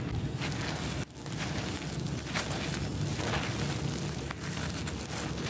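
Hands squeezing and crumbling gritty charcoal, the grains and powder crunching and pouring back onto the heap in a continuous grainy hiss that swells and fades with each handful. A brief gap about a second in.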